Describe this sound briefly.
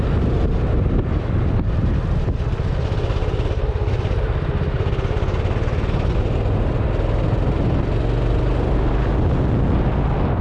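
Go-kart engine running at speed on the track, its pitch rising and falling with the throttle, with wind buffeting the onboard microphone.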